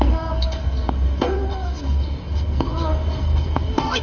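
Tennis ball being struck by racquets and bouncing on a hard court during a baseline rally: a sharp pop roughly every second and a bit, the loudest one near the end as the near player hits a forehand.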